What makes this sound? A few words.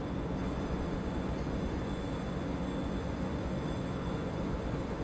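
crane engine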